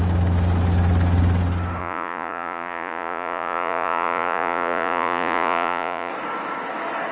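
A helicopter's steady low drone for about two seconds. It then cuts abruptly to an Airbus A380 jet airliner on landing approach: a steady rushing engine noise with a faint high whine, swelling slightly and easing off near the end.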